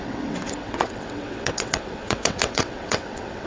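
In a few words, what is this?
metal parts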